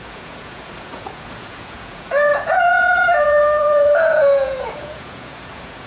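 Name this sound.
rooster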